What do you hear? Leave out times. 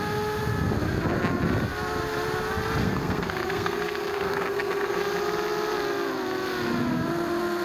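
Blade 200 QX quadcopter's four brushless electric motors and propellers whining in flight, heard close up from the camera mounted on it. The pitch holds fairly steady.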